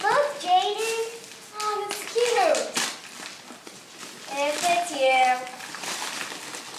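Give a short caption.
A young girl's high-pitched voice in four short spells of wordless vocal sounds, over the crinkle and rustle of gift wrapping as she pulls a present out of its bag.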